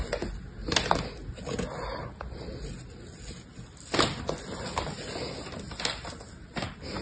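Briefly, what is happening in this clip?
Small plastic stamp pressed into and lifted out of kinetic sand: a handful of soft, sharp taps over a faint rustle of sand.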